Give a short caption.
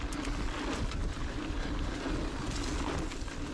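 Mountain bike riding noise picked up by a handlebar-mounted camera: tyres rolling over dirt and leaf litter, with small rattles and knocks over bumps and wind on the microphone.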